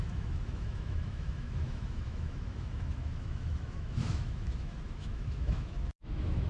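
Steady low rumble of outdoor background noise, with a brief hiss about four seconds in and a split-second dropout to silence just after six seconds.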